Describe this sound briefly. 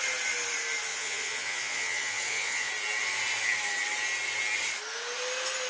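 Angle grinder cutting through a zinc-coated bolt, throwing sparks.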